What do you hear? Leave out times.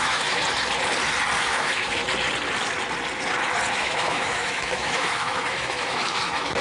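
Pork, onion and carrot in a thick gochujang sauce sizzling in a hot cast-iron pan while being stir-fried with wooden spatulas, with a few clicks of the spatulas against the pan.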